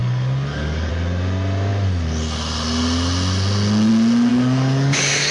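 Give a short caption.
Kia Sorento's turbocharged engine, heard from a microphone in the engine bay, running as the car pulls away and cruises.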